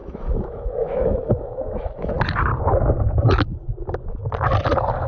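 Dry brush and twigs scraping and rustling against the camera as it is pushed low through undergrowth, over a steady low rumble of handling noise. A few sharper swishes stand out about two, three and a half, and five seconds in.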